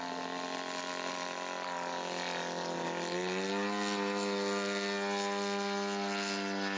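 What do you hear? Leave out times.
Radio-controlled aerobatic model plane's engine and propeller running in flight, a steady pitched drone.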